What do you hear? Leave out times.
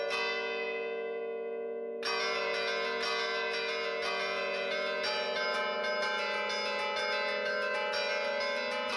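Church tower bells played from a hand keyboard in the allegrezza style, clappers striking the stationary bells.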